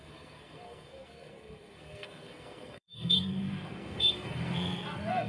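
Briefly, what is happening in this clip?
Street traffic: motorcycles and cars running and passing with a steady low engine rumble, and voices in the background.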